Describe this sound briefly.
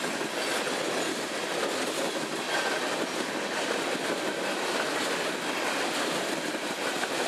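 Freight train of covered hopper cars and tank cars rolling steadily past: the continuous rumble and clatter of steel wheels on the rails.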